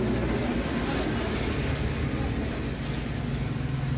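A steady low motor rumble with background noise, with no distinct knocks or clinks standing out.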